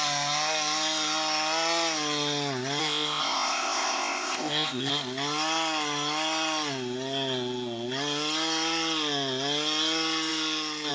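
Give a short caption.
Poulan Pro PR5020 50cc two-stroke chainsaw cutting through a large log.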